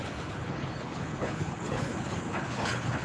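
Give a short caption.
Empty freight flat wagons rolling past, their wheels clacking over rail joints in an uneven run of sharp clicks over a steady rumble.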